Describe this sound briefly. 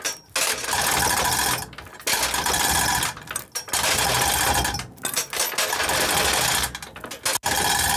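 Manual chain hoist (chain block) lowering an engine.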